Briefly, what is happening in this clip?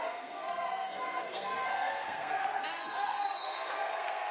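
Live sound of a basketball game in a gym: the ball bouncing on the hardwood court amid many voices from players and crowd, all echoing in the hall.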